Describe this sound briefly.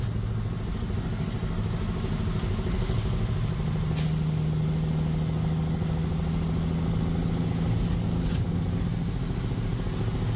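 Car engine and road noise while driving, a steady low rumble with an engine hum that shifts slightly in pitch, and a few short knocks here and there.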